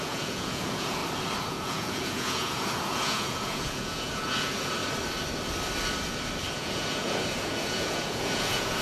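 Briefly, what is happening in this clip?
Boeing C-17 Globemaster III's turbofan engines whining as the jet taxis in, with several high steady whistling tones over a rushing roar. The sound grows steadily louder as the aircraft draws closer.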